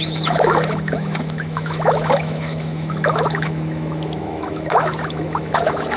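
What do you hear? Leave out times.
Mallard ducklings dabbling and splashing at the water's surface, with high thin peeping calls now and then.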